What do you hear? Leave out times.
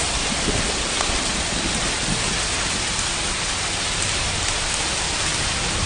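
Steady rain with thunder.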